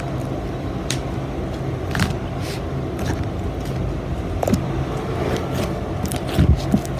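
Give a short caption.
Hands squeezing and kneading thick slime, giving a few scattered sharp clicks and pops.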